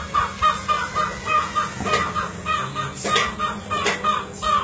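An animal calling in a steady rhythm of short, pitched notes, about three a second, with a few sharp clicks in between.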